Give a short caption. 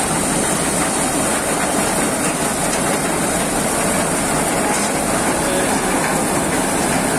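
Prabhu maize thresher running at a steady load, its elevator conveyor carrying husked corn cobs up into the threshing drum: a loud, even machine noise with a steady high hiss over it.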